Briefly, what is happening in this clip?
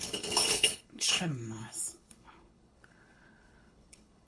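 Scissors snipping paper in a string of short, light snips, with paper being handled and rustled on a wooden table.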